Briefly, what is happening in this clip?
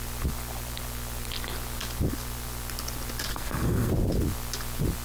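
Computer keyboard keys clicking irregularly as a few words are typed, some strokes landing as soft low thumps, over a steady low hum.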